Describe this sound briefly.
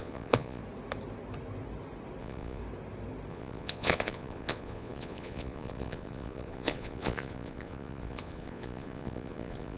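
A small cardboard retail box being handled and opened: scattered light taps and clicks as it is turned and its flaps and seal are worked.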